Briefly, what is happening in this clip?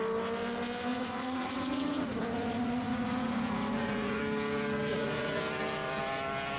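Racing motorcycles at full throttle going past on the track, one after another, each engine note climbing in pitch and dropping back at each upshift.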